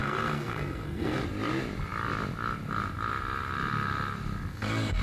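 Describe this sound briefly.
Dirt bike engines running and revving, mixed with people's voices calling out at times.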